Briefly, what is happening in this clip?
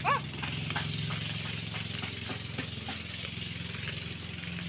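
A small engine running steadily at a low, even hum under outdoor background noise.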